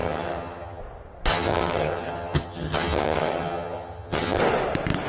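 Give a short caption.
Two Heavyweight Fireworks 'Starry Night' 200-gram 14-shot cakes firing.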